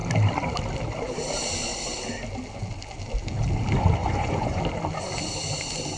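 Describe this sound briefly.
Scuba regulator breathing underwater.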